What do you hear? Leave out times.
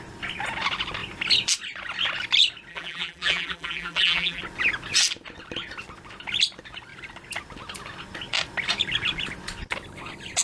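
Pet budgerigars chattering.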